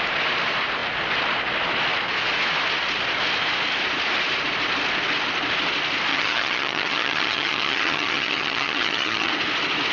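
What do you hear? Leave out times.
Loud, steady engine roar with a rushing hiss.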